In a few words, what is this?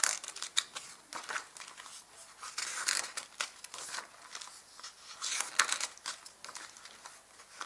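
book pages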